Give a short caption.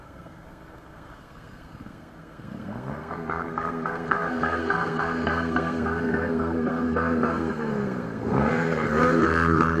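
Motorcycle engine running at low speed with the throttle worked.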